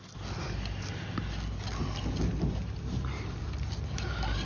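Steady low rumble with a few faint clicks and rustles as pliers work the end of a cut electrical wire at a plastic junction box.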